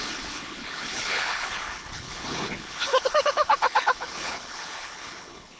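A person laughing: a high-pitched run of about ten quick 'ha' pulses lasting about a second, starting about two and a half seconds in, over a steady hiss.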